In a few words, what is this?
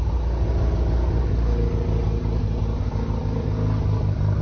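car engine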